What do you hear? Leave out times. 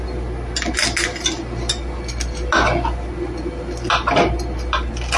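A table knife cutting through a baked plantain casserole.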